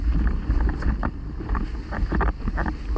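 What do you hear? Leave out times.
Heavy wind buffeting on the microphone, a loud fluctuating low rumble, over water rushing and splashing along a windsurf board under sail.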